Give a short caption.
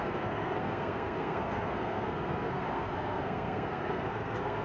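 Hokkaido Shinkansen train running at high speed, up to 210 km/h, through the Seikan Tunnel, heard from inside the passenger car: a loud, steady rumble and rush of wheels on rail and air in the tunnel.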